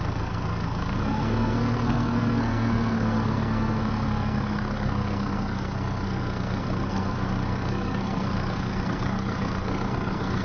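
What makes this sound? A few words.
tractor engine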